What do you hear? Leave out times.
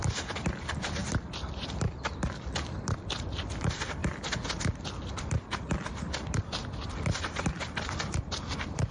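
A football kicked repeatedly against a concrete wall and played back first-time.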